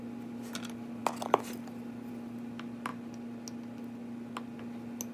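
Scattered light clicks and taps of fingers and a fork working an unbaked pie crust in its pan, the loudest few close together a little under one and a half seconds in. A faint steady hum runs underneath.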